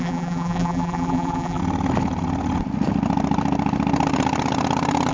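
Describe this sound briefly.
Kawasaki cruiser motorcycle engine under way.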